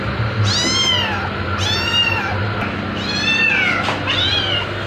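Kittens meowing, about five short high-pitched meows in quick succession, as they beg for the food held out to them, over a steady low hum. The meows stop about four and a half seconds in.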